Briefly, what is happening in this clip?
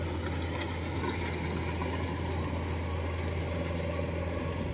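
Kubota DC-105X rice combine harvester running steadily while cutting rice: a constant low engine drone with broad machinery noise.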